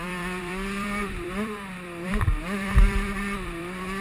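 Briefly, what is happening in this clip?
KTM 65 two-stroke motocross engine being raced, heard from the rider's helmet: its pitch climbs through each gear and drops again on the shifts and off the throttle, over and over. Short low thumps come through from the rough track.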